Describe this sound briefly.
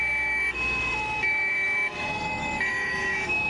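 Several fire-engine sirens sounding at once as a column of fire trucks drives past.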